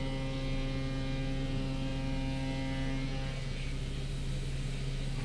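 Doosan DNM 500 CNC machining center milling plastic, which the uploader takes for acetal, with the spindle at 8000 rpm: a loud, steady machining hum with several steady tones, heard through the machine's enclosure with coolant splashing. The tone shifts slightly about three seconds in.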